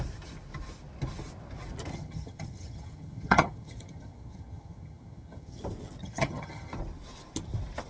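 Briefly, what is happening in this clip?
Bristle hand brush sweeping sanding dust across a sanded wooden tabletop, a soft hiss, with several sharp knocks and taps in between.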